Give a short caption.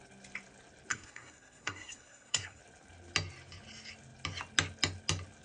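Metal spoon stirring Greek yogurt and chopped basil in a ceramic bowl, clinking and scraping against the bowl.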